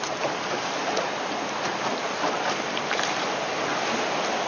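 Steady rush and splash of seawater around a small motor boat, with wind buffeting the microphone.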